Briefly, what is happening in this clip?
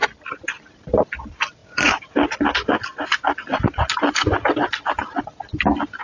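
Open-mouth chewing and lip-smacking of rice and egg curry eaten by hand: an irregular run of quick wet clicks and smacks, with fingers mixing rice on the plate between mouthfuls.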